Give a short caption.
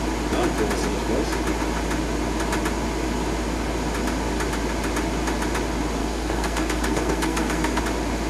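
Steady hum and rush of forced air from a ventilation system, with a few faint clicks scattered through it.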